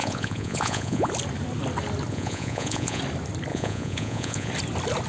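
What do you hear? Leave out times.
Hands digging and squelching in wet, waterlogged mud, with scattered small wet slaps and clicks.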